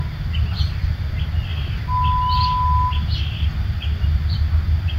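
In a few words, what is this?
songbird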